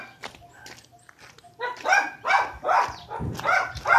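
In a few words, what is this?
dog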